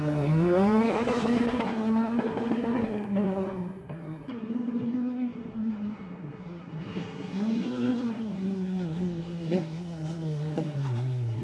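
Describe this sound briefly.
Peugeot 106 rally car engine revving hard, its pitch climbing under acceleration and dropping as the driver lifts and changes gear, several times over as the car drives past.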